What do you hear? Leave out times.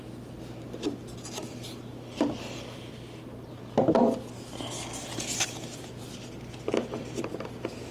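Scattered knocks, taps and rubbing of objects being handled.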